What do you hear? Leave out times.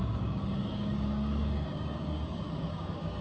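Airbus A320's IAE V2500 turbofan engines running at taxi idle as the airliner rolls slowly and turns: a steady jet rumble that fades slightly as it goes on.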